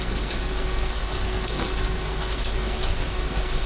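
Computer keyboard typing, faint: irregular key clicks at an uneven pace over a faint steady hum.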